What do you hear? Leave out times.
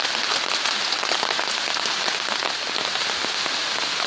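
Steady rain falling on a tent fly and tarp: many separate drop hits over a continuous hiss.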